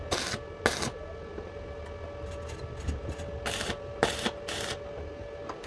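Electric arc welder tack-welding steel tube: five short bursts of arc crackle, two close together near the start and three more a few seconds later, over a faint steady hum.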